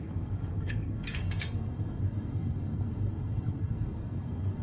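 A few light metallic clinks with a short ring, about a second in, as a quarter-inch Icon ratchet wrench's drive is fitted onto a torque gauge. A steady low hum runs underneath.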